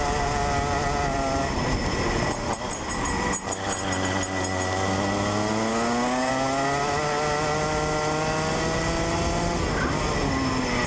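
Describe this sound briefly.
Rotax Mini Max 125cc two-stroke kart engine at racing speed, heard from on board the kart. Its pitch climbs steadily on each straight and drops away when the driver lifts for a corner, several times over.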